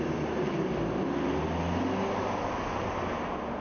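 A Lifan Solano sedan driving past on an asphalt street: a steady engine hum and tyre noise that ease off slightly near the end as it moves away.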